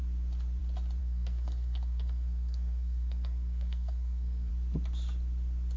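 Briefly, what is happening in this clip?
Typing on a computer keyboard: scattered key clicks.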